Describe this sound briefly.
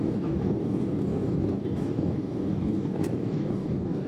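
Steady, loud cabin noise of an Embraer 190 in flight shortly after takeoff: the low rumble of its GE CF34 turbofan engines and the airflow, heard from a window seat over the wing.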